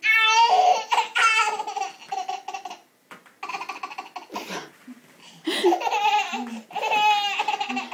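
A baby laughing hard and high-pitched, in several bursts of a second or two with short breaths and pauses between.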